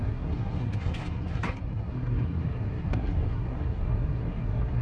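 Car running, a steady low rumble heard from inside the cabin, with a few brief clicks and rustles between about one and three seconds in.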